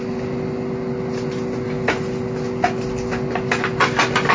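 Light clicks and clatter of small objects being handled, sparse at first and growing quicker and busier near the end, over a steady low hum.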